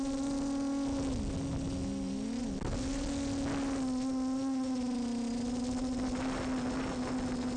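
Quadcopter motors and propellers whining steadily, heard from the onboard camera, the pitch dipping briefly and recovering between about one and three seconds in. Gusts of wind buffet the microphone in rushes throughout.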